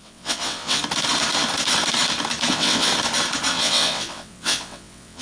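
Typewriter keys clacking in a rapid, uneven run for about three and a half seconds, then one last single key strike after a short pause.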